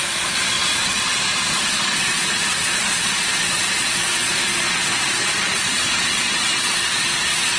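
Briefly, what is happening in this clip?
A 250 single-phase concrete floor grinder running steadily, its abrasive head grinding the concrete floor: a constant loud hiss with a steady whine under it.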